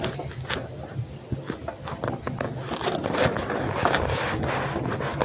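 An animal moving about in and around a straw-lined wooden den box: dry straw rustling, with light scratches, taps and footfalls on the boards. The many short crackles are busiest about halfway through.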